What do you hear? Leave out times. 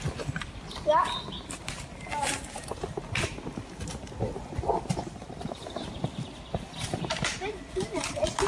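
Footsteps crunching through dry leaf litter and snapping twigs, in scattered irregular clicks, with faint voices now and then.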